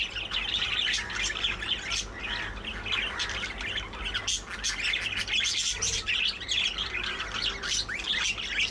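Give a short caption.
A colony of budgerigars chattering and chirping continuously, many birds calling over one another in a dense, busy mix of short chirps and squawks.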